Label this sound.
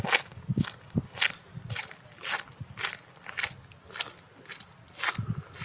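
footsteps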